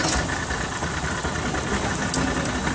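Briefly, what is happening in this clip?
Tour boat's engine idling steadily with a low hum.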